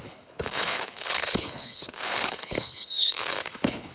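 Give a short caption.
Aerial fireworks chained on a single fuse going off in rapid succession.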